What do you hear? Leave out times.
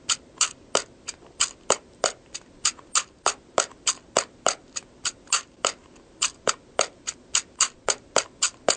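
Jacarandaz pocket cajón (cajón de bolso), a small handheld hardwood box drum, struck with the fingers in a samba rhythm.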